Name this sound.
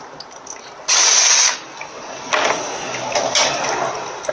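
power tool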